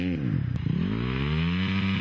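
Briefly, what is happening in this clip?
Motocross bike engine revving hard as it is ridden, its pitch climbing and falling again and again with the throttle and gear changes, with a few sharp drops where the throttle is shut.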